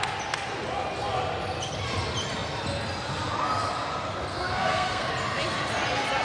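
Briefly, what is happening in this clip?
Indoor basketball game: a ball bouncing on a hardwood court with frequent sharp knocks, over steady echoing chatter from spectators and players in the gym.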